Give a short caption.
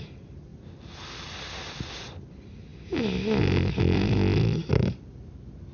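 French bulldog snoring in slow breaths.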